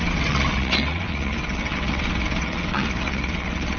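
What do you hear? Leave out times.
Tractor diesel engine running steadily while powering a rear-mounted hydraulic loader that scoops and lifts a bucket of soil.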